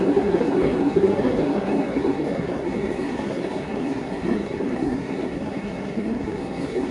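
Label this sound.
subway train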